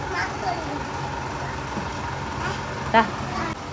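Ready-mix concrete truck's diesel engine running, a steady low hum.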